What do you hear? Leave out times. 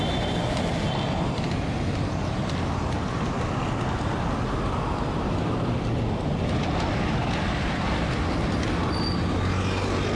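Steady road traffic noise with a continuous low rumble.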